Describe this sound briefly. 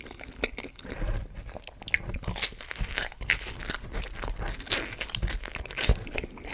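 Close-miked chewing and crunching of pizza and garlic breadsticks.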